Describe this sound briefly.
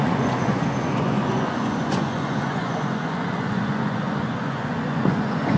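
Road traffic running.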